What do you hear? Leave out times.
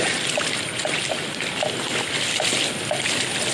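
Water buffalo grazing and wading in flooded grass: irregular short ticks and soft wet sounds as they crop grass and move through shallow water.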